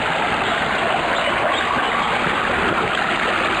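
Water rushing steadily out of perched culvert pipes beneath a small weir on a chalk stream, falling into the scour pool below. The sound cuts off abruptly near the end.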